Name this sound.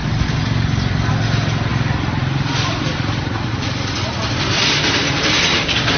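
boom barrier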